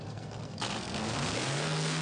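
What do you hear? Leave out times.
Top alcohol dragster engine idling.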